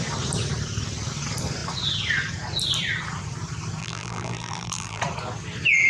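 High-pitched animal calls over a steady hiss: two falling chirps a little before halfway, then a short, loud call near the end, with scattered faint ticks.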